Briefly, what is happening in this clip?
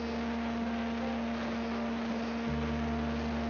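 Onboard audio of a small battery-powered RC airplane in flight: the electric motor and propeller drone at a steady pitch over a constant rush of wind noise.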